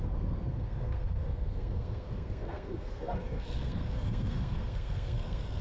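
Uneven low wind rumble on the camera microphone with tyre noise from a Triban Gravel 120 gravel bike rolling along a paved city street; a brighter hiss joins about halfway through.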